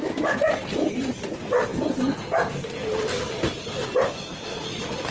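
A dog barking in short, separate yips at irregular intervals, with one sharp knock about three and a half seconds in.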